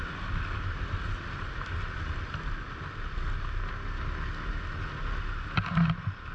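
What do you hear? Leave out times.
Snowmobile engine running steadily while riding, heard from on board the sled.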